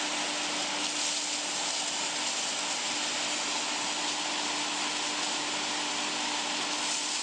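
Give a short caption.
Wood hammer mill and its blower fan running without a break: a steady hum over a dense, even rushing noise.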